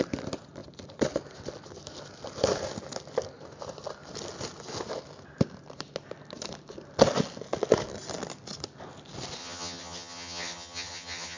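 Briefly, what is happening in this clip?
Clear plastic shrink-wrap being torn off a Maggi Pedas Giler cup noodle and crumpled in the hands.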